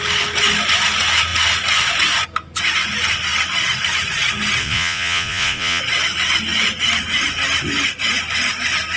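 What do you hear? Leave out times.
Small electric motor driving a Lego Technic pneumatic compressor, running with a steady whir and a fast rattle.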